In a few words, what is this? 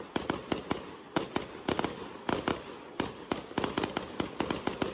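fireworks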